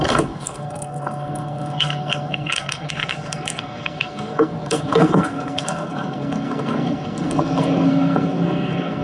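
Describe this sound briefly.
Irregular small clicks and knocks of a lawnmower recoil starter's plastic pulley and housing being handled while the pull cord is threaded through.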